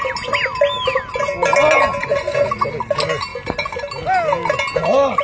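Bells ringing on a moving herd of cattle, with short rising-and-falling animal calls over them throughout, a few lower and fuller bleating calls among the higher ones.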